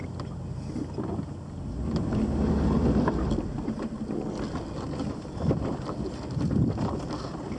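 Jeep Wrangler Unlimited Rubicon engine running low and steady as it crawls over rock, heard from inside the cab, louder from about two seconds in. Irregular knocks and crackles from the tyres and body on rock and brush.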